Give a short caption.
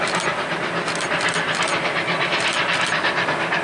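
Victorian Railways R-class 4-6-4 steam locomotive R711 hauling a passenger train.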